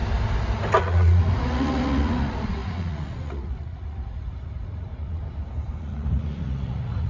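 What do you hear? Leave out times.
Hyster S120FTS forklift engine running as the mast raises the forks.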